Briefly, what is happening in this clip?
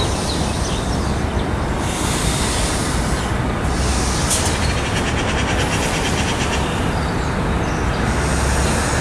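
A man breathing forcefully in long, deliberate breaths while exercising, over a steady background hiss.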